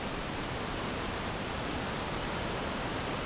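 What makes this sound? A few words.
waterfall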